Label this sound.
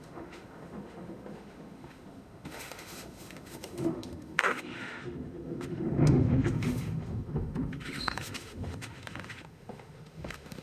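thunder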